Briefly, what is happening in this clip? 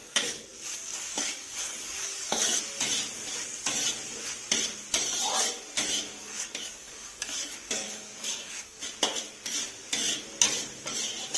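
Chopped chillies, tomato, onion and spring onion sizzling loudly in hot oil in a wok, with a metal spatula scraping and clicking against the pan as they are stir-fried.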